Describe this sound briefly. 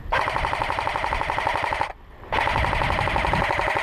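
AK-style airsoft rifle firing on full auto.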